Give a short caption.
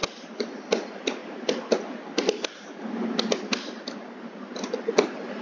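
Computer keyboard keys being typed: an uneven run of sharp clicks as a line of text is entered, over a steady hiss.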